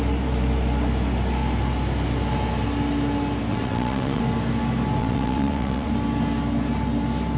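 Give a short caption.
JCB JS145W wheeled material handler's diesel engine running at raised revs with a steady hydraulic whine as the elevating cab and boom are worked.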